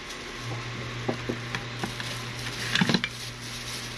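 A plastic bag being handled, with a few sharp knocks and clicks, over a steady low hum that comes on about half a second in.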